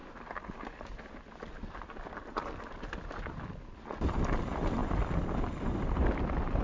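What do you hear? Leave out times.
Mountain bike tyres rolling over loose rocks and gravel, with many small clicks, knocks and rattles from the bike.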